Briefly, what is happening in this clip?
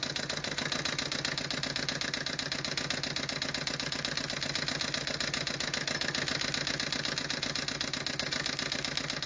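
Homemade flame-heated hot-air (Stirling) engine, built from scrap parts, running steadily with a fast, even mechanical clatter that does not change speed.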